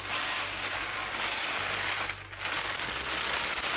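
A plastic bag crinkling and rustling as it is emptied of dry soap shavings into a bowl of soap batter.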